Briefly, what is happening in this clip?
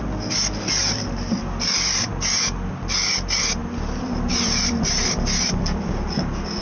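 Aerosol spray-paint can sprayed lightly back and forth in short hissing bursts, about a dozen of them.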